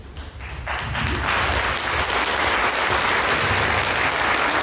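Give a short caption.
Audience applauding.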